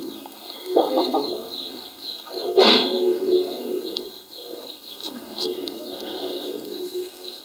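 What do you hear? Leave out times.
Birds calling: rapid high chirping throughout.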